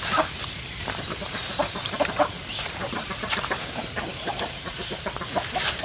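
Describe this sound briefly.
Domestic chickens clucking, with footsteps crunching over dry leaves and twigs.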